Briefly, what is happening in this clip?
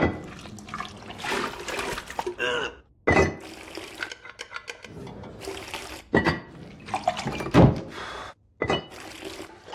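An irregular string of sharp wooden thunks and clunks with slopping splashes of liquid in a small, echoing room: chamber pots set down, knocked against wooden toilet seats and emptied, with a few short breaks between.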